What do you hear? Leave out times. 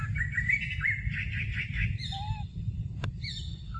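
Birds chirping in two spells of quick, high, rising notes, over a steady low rumble, with a few sharp clicks.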